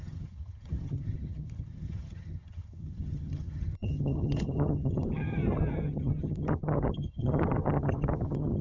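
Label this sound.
wind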